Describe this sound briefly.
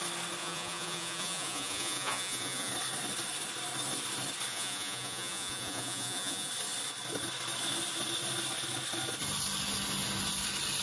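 Bandsaw running and cutting a curve through a thick hardwood board: a steady whirring hiss of the blade in the wood. The sound shifts abruptly a few times.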